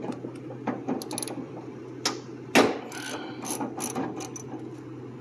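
Hand socket ratchet clicking as it turns a bolt in a car door's inner panel, in short irregular runs of clicks, loudest right at the start and about two and a half seconds in.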